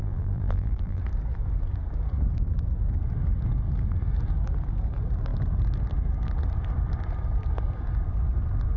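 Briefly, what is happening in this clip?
Erupting spatter cone's lava fountain making a steady low rumble, with scattered sharp crackles and pops of spattering lava throughout.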